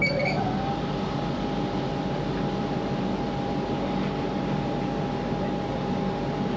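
Diamond-blade rock saw running with a steady whine over a noisy hiss as it slices a dredged rock sample; the whine rises a little and settles about half a second in. A few short high clinks sound at the start.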